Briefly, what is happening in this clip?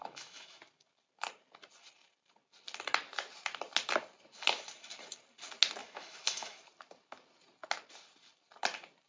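Soft, irregular crackling and clicking, in scattered short bursts with brief silent gaps between them.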